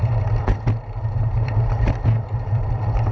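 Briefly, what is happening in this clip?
Bicycle riding on a concrete path, heard through a handlebar-mounted GoPro Hero 4: a steady low rumble of wind and road vibration.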